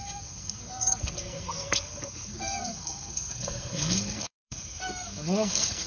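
Scattered short animal calls, some bending up and down in pitch, with a few sharp clicks, over a steady high-pitched drone. The sound cuts out briefly near the end.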